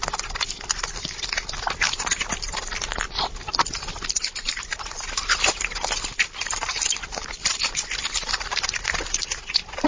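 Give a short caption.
Close-miked chewing of fried samosas: a quick, irregular stream of crisp crunches and mouth clicks.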